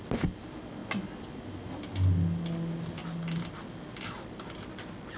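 A single sharp click a moment in, then quiet room tone with a few faint ticks and a brief low hum in the middle.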